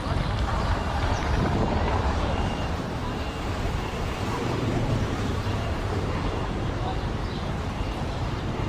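Outdoor street ambience: a steady low rumble with faint, indistinct voices of people nearby.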